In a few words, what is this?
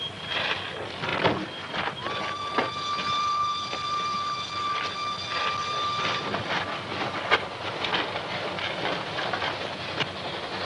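train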